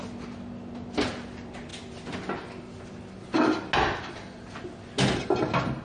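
Wall oven door opened and a clay pot set onto the oven's wire rack: a series of separate knocks and clunks, the loudest about four seconds in and again just after five seconds.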